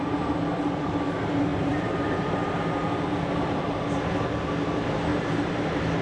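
A steady mechanical drone with a constant low hum, over the general din of a busy exhibition hall.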